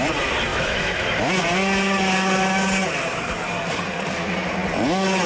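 Single-cylinder 50 cc two-stroke engine of a Puch Maxi racing moped, heard onboard at race pace. It starts off the throttle, revs up about one and a half seconds in and holds high revs, drops off about halfway, and revs back up near the end.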